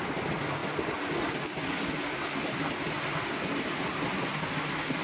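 Creek water flowing steadily, a constant rushing hiss.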